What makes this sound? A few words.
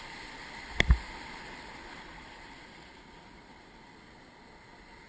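surf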